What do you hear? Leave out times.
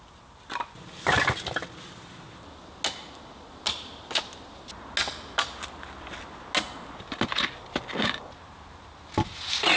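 Wooden logs and poles knocking and clattering together as they are handled and stacked, in scattered sharp knocks.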